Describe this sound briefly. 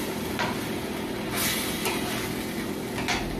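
A utensil stirring gravy in a pan, with sharp knocks and scrapes against the pan at irregular moments, over a steady sizzle of the gravy and hamburger steak patties simmering as flour thickens it.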